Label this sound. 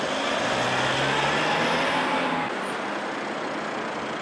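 car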